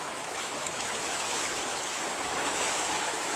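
Steady splashing and rushing of water in an indoor swimming pool, an even hiss with no clear separate strokes.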